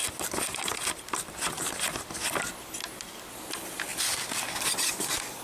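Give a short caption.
Saw chain links clicking and rattling against the bar as the chain is moved around it in the vise.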